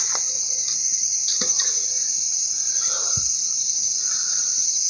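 Steady high-pitched chorus of night insects, with a few faint crackles and a soft thump from the wood fire under the grill.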